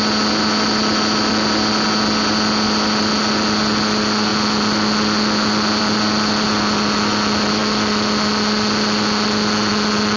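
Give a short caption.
Steady droning hum over a hiss on an FPV model airplane's onboard audio while it glides at zero throttle.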